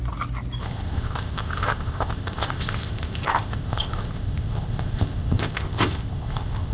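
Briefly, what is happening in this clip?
Thick white slime being poked and pressed by fingers, popping in sharp, separate clicks as trapped air escapes.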